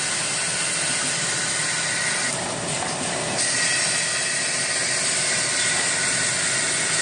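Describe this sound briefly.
JS 600A automatic rigid-box gluing machine running.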